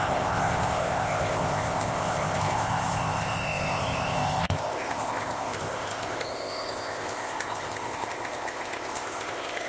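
Large football stadium crowd: a loud, continuous din of many voices. There is an abrupt break about halfway through, after which the crowd sounds a little quieter and less deep.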